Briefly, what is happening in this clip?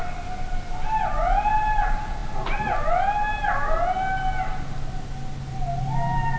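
A pack of golden jackals howling and yipping together, many overlapping wavering calls that rise and fall in pitch.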